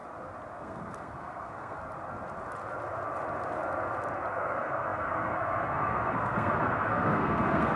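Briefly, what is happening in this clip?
Twin-engine jet airliner taking off and climbing out overhead: the jet engine roar builds steadily.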